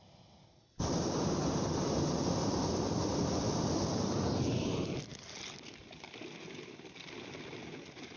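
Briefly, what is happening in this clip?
Hot-air balloon's propane burner firing in two blasts.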